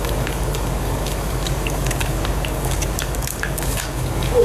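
Two cats eating from a plate, with irregular small wet chewing clicks over a steady low hum.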